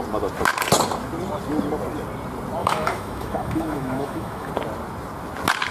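Baseball bat striking pitched balls in batting practice: three sharp cracks, about two to three seconds apart.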